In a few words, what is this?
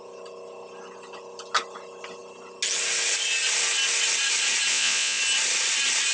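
angle grinder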